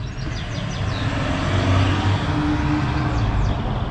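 A motor vehicle passing on the street, its low engine hum swelling to its loudest about two seconds in, with short high chirps over it.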